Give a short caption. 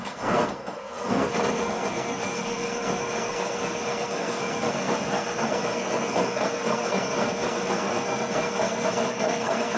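Ridgid K-50 sectional drain machine running, its electric motor spinning the steel snake cable as it is fed into a floor drain, a steady mechanical whine with rattle.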